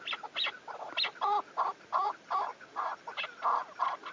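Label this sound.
partridge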